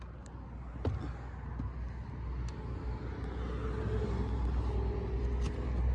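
Road traffic rumbling, growing steadily louder, with a steady engine hum joining about halfway through. A sharp knock sounds about a second in, with a few lighter clicks.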